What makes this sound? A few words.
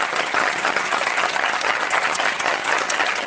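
applause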